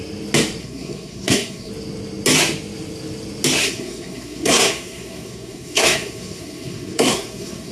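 Steel spatula striking and scraping a large metal wok while fried rice is turned over, seven strokes about a second apart, each leaving a short metallic ring from the pan, over a faint steady hiss.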